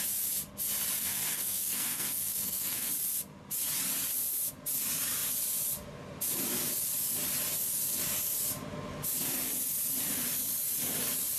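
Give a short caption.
Air spray gun with a suction-feed cup hissing as it sprays acrylic paint, in long bursts broken by about a dozen brief gaps where the trigger is let off.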